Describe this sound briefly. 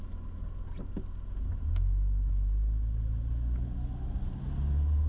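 Car driving in the rain, heard from inside the cabin.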